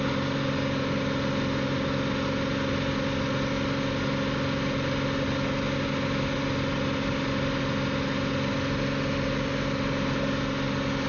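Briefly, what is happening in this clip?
Nissan Frontier pickup engine held steady at a raised speed of about 2500 rpm.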